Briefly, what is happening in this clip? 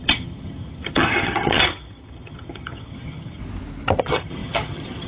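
Light clicks and knocks of objects being handled on a shelf.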